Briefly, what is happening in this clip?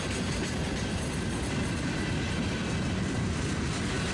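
Freight train rolling past close by: a steady rumble of steel wheels on the rails with a running clickety-clack as the boxcars, tank cars and hoppers go by.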